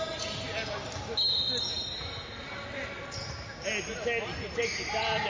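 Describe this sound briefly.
Indoor basketball game on a hardwood gym floor.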